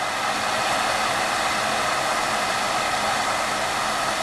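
Steady hiss of 2 cups of water in a narrow aluminium cook pot just short of the boil (209°F), heated from below by a small alcohol wick stove. The hiss swells in over the first second and then holds even.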